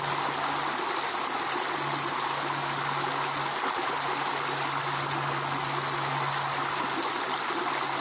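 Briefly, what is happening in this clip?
Shallow rocky creek running over stones and ledges, a steady wash of flowing water. Underneath is a low hum that fades in and out several times.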